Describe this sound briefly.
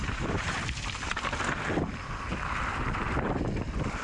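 Wind rushing over the microphone of a camera on a mountain bike riding downhill, with many short knocks and rattles from the bike and tyres going over rough ground.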